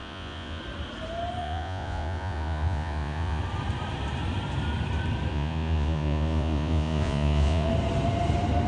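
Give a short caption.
521 series electric train pulling away from a station platform. The motors give a whine that rises in pitch as it speeds up, over a rumble of wheels on rail that grows louder as the cars pass, with a few faint clicks from the track.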